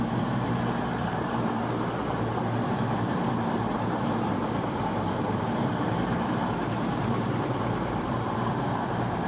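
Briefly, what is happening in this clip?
CrossCountry Class 220 Voyager diesel multiple unit running past along the platform, its underfloor diesel engines and wheels on the rails.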